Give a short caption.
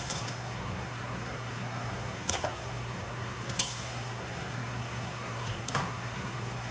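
Steel hand clamps clinking as they are handled and fitted onto a wooden box.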